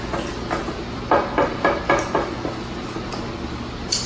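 Wooden spoon knocking against a glass mixing bowl while stirring chunks of seasoned meat: a quick run of about six knocks, roughly four a second, then one sharper click near the end.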